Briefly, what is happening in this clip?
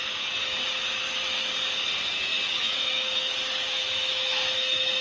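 Parkside PNTSA 20 Li A1 20 V cordless wet and dry vacuum running steadily with a constant whine and airy hiss as its nozzle sucks water off plastic sheeting.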